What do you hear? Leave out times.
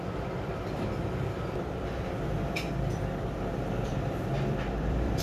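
Gear hobbing machine running, its hob cutting helical teeth into a gear blank.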